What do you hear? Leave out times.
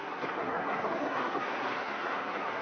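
LMS 8F 2-8-0 steam locomotive hauling a passenger train away.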